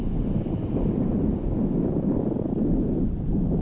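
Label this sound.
wind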